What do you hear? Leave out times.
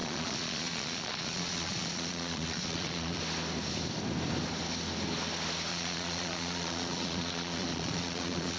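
Boat motor running steadily under way, with water rushing past the hull and wind on the microphone.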